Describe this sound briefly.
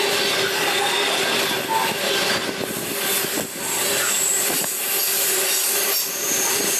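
Diesel-hauled coal train passing on a curve.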